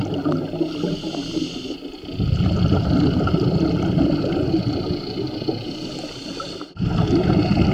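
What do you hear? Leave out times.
Scuba diver breathing through a regulator, heard underwater.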